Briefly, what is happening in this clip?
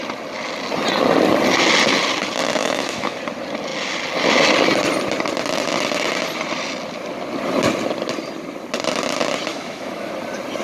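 Fireworks display.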